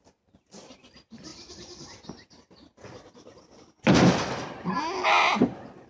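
Goats bleating, faint at first, then louder. A sharp thump about four seconds in, the loudest sound, as a hay bale is set down.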